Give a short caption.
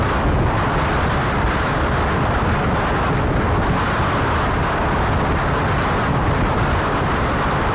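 Yamaha underbone motorcycle at high speed, its engine buried under heavy wind buffeting on a handlebar-mounted camera microphone. Loud, steady and distorted, with no clear engine note.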